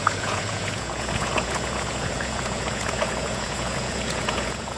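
Chicken curry simmering and bubbling in a pan over a gas-cylinder burner, with a steel ladle stirring the gravy and clinking against the pan a few times.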